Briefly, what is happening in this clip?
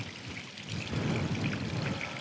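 Wind gusting across the microphone.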